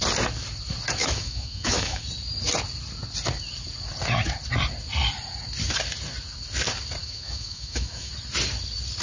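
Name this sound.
knocks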